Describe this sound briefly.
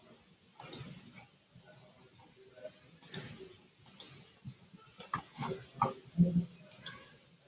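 Computer mouse clicks.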